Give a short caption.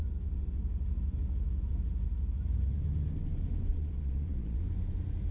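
Jeep Grand Cherokee engine and drivetrain running at low speed while crawling along a dirt trail: a steady low rumble whose pitch shifts up and down with the throttle.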